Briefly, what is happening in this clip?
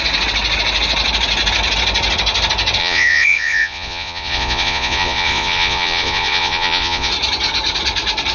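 Live-steam garden railway locomotives hissing steadily.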